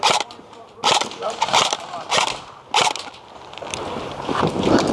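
Airsoft gunfire: six sharp single cracks, about half a second to three-quarters of a second apart. From about three and a half seconds in they give way to a rising, rough scuffle of running footsteps and gear.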